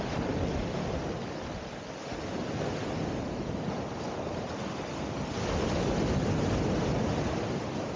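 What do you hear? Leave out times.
Sea surf breaking and washing up a pebble beach.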